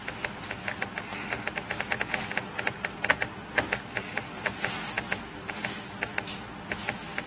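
Quick, irregular clicking on a laptop, several clicks a second, as photos are flipped through on screen.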